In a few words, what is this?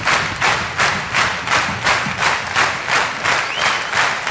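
audience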